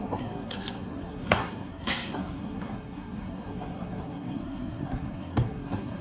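A few short clicks and knocks of hard plastic parts being handled as small nuts are pressed into the hand-support holes of a plastic kids' slide, over a steady low hum.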